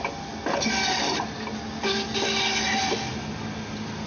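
Stainless-steel centrifugal juicer running while fruit is pushed down its feed tube with a plunger and ground up for fresh juice. There are two louder grinding spells, one about a second in and another about two seconds in.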